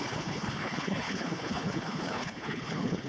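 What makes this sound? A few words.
wind and waves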